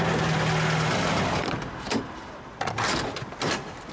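A vehicle engine running, fading away over the first second or so, then a few short, sharp knocks.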